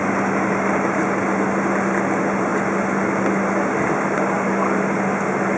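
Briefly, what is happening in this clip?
Steady cabin noise inside a Boeing 777-200 rolling along the runway after landing: an even rush of engine and air noise with a constant low hum.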